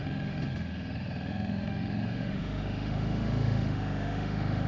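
Small petrol engine of a shikara boat running steadily as the boat moves across open water. It gets a little louder about three and a half seconds in and again near the end.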